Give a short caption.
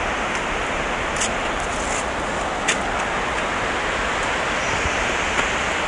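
Steady rushing hiss of Khandadhar waterfall's water heard from a distance, with a few faint clicks.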